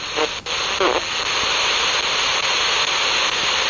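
Tecsun portable radio's speaker tuned across the FM band: a few brief snatches of a station's talk break up and cut out in the first second, then steady static hiss between stations.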